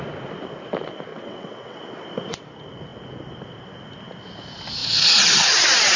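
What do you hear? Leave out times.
ATLAS 1700 25 mm stick rockets being fired.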